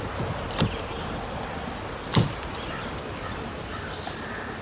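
A single sharp click of fishing tackle being handled while a catfish rig is tied, with a fainter tap about a second before it.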